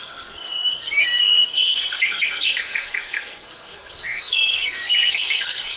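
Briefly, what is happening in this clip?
Several small songbirds chirping and singing at once, a continuous chorus of overlapping short calls and rapid trills.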